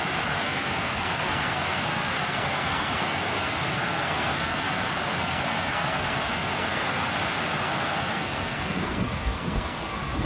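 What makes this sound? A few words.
freight train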